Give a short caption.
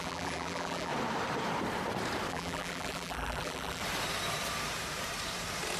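A car driving by on a street amid traffic.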